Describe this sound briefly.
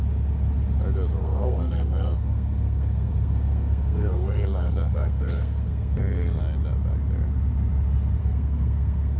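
Semi truck's heavy diesel engine idling steadily, heard from inside the cab as a low drone.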